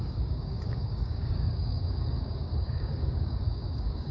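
Insects droning steadily at a high pitch, a continuous chirring background, with a faint low rumble underneath.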